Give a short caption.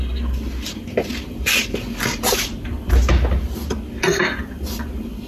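Scattered light clinks and knocks of gold cups being handled and set onto a metal display stand and stone countertop.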